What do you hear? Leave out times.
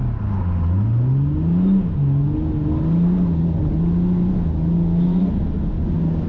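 Toyota JZX100 Mark II's engine heard from inside the cabin while drifting on a wet track, the revs rising and falling continually, with sharp dips and climbs back several times.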